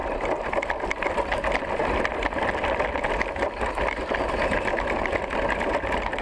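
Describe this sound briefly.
Axial Deadbolt RC trail truck driving over snow and dirt, heard from a camera mounted on the truck: its electric motor and geared drivetrain whine steadily over a constant rattle of the chassis and tyres.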